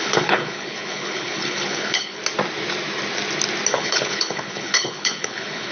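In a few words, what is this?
fork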